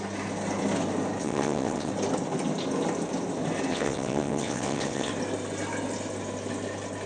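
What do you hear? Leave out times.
Bosch Classixx dishwasher running mid-cycle: water spraying and sloshing inside the tub over a low pump hum.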